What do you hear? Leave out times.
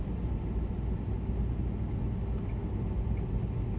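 Semi truck cruising at highway speed, heard from inside the cab: a steady low drone of diesel engine and tyre noise.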